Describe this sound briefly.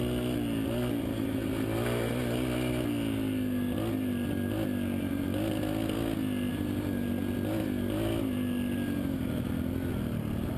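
Dirt bike engine running under way, revving up and down with throttle and gear changes, heard close up from a helmet camera.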